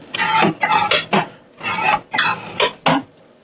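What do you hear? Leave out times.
Knife blade of laminated CPM 15V steel drawn through rope under a weighted rope-cutting test rig, a quick succession of short rasping, scraping strokes.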